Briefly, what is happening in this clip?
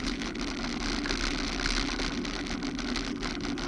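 Tyres rolling over a gravel and dirt track: a steady crunching hiss that grows a little louder.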